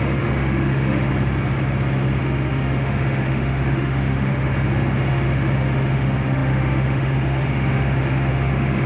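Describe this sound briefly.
Universal 651 tractor's four-cylinder diesel engine running steadily, heard from inside the cab.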